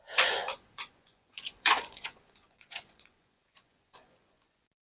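Plastic sachet of cheese seasoning powder crinkling as it is handled and shaken out over a bowl: two louder rustles, one about half a second in and one about two seconds in, then a few faint ticks.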